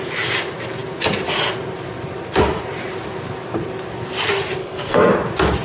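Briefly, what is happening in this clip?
Homemade wooden lever fluting tool clamping down on the aluminium flange of a wing rib: about five sharp knocks at uneven intervals, with the sheet-metal rib scraping and sliding on the bench between them. The flutes shrink the flange to take the bow out of the rib.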